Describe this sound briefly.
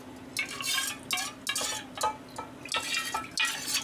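A metal ladle, pan and small stainless steel bowl clinking and scraping against each other as leftover broth is ladled out.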